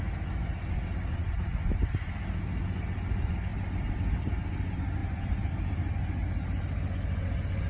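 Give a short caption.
Lifted square-body Chevy K5 Blazer's engine idling steadily with a low, even exhaust note.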